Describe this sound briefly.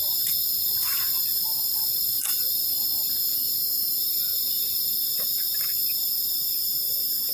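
Steady high-pitched chorus of night insects, with a few sharp snaps of bamboo sticks being handled.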